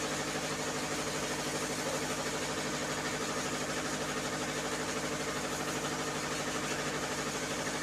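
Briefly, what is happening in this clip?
Engine-driven vertical band saw running steadily.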